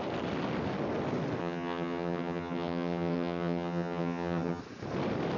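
Strong wind buffeting the microphone: a loud, steady rush of noise with a brief lull about four and a half seconds in.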